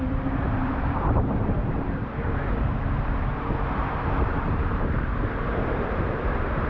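Steady rushing roar of the Seljalandsfoss waterfall, a dense even noise heavy in the low end.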